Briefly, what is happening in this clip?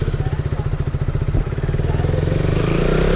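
KTM Duke 200's single-cylinder engine running at low speed with a steady pulsing note.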